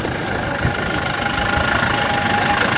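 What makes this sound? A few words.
car engine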